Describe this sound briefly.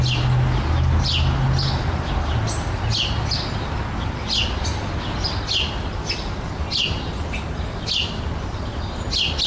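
A bird chirping over and over.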